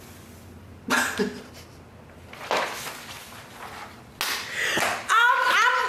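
A few short handling noises and a sharp knock about four seconds in. Near the end, a woman's wordless rising vocal sounds, laughing.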